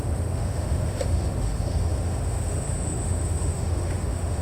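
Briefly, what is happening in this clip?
Insects chirping in the grass: a fast, steady pulsing trill.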